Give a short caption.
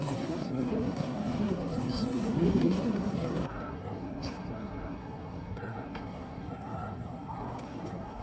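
Steady outdoor background noise with scattered knocks and clicks of equipment being handled.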